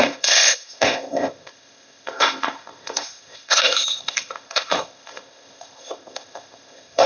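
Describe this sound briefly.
Hard plastic clicks and clatter as coffee capsules are handled in a clear acrylic capsule drawer, a capsule is dropped into a capsule coffee machine and its lid shut, and the machine's fold-down cup tray is lowered.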